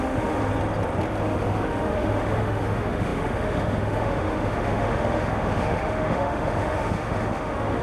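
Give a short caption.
John Deere Gator utility vehicle under way, its engine running with a steady, even drone, heard from on board.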